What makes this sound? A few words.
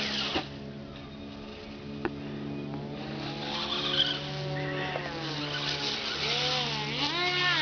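RC airplane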